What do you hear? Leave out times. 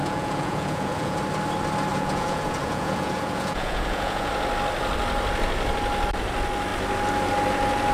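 John Deere 6130R tractor on rubber tracks running under steady load while pulling a working AVR potato harvester, with a steady high whine over the engine.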